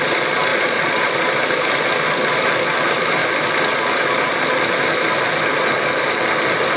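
Sieg SX2P mini mill's spindle motor running steadily as a small twist drill spot-drills through a hole in the steam chest cover.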